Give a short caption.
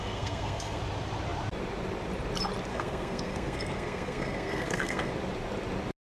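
Water being poured into a glass tumbler, splashing and bubbling, over a steady background hiss.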